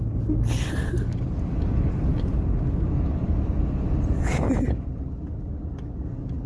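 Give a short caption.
Steady low road rumble inside a moving car.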